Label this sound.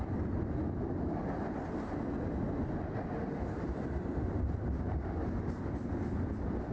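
freight train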